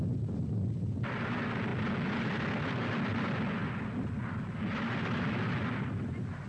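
Mount Etna's small ash crater hissing loudly as it vents hot sulphurous gas. The hiss cuts in suddenly about a second in over a low rumble, swells and eases in waves, and fades near the end.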